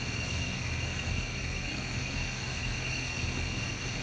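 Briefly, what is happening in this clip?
Mi-28 attack helicopter in steady flight: the high whine of its twin turboshaft engines over the even low drone of the rotor, picked up close by a camera mounted on the outside of the airframe.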